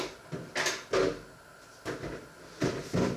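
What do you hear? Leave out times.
A series of sharp knocks and clatters from things being handled in a kitchen, about seven in all.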